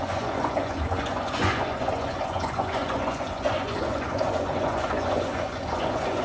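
Water poured from a plastic jug through a plastic funnel into the hollow plastic base of a Decathlon freestanding punching bag, a steady trickling stream as the base fills.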